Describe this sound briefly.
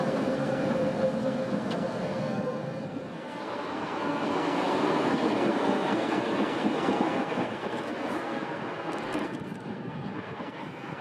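Tatra T4D tram pulling away.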